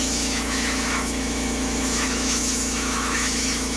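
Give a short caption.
Compressed air hissing from an air-hose nozzle onto a hot MagnaCut blade clamped between aluminum quench plates, cooling it fast during the plate quench.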